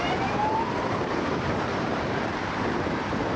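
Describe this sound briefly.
Steady road and wind noise from a car driving in city traffic.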